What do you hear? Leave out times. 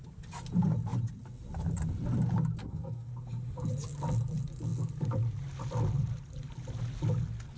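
Boat noise.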